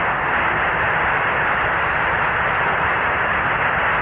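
Steady radio static hiss on the Apollo 11 air-to-ground voice link while the lunar module Eagle's signal has dropped out, which the commentators guess may be the descent engine's plume getting in the way of communications.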